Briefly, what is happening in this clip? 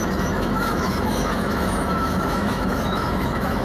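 Tracked heavy earthmoving machinery at work: a diesel engine running steadily under load, with the metal crawler tracks clanking and squealing.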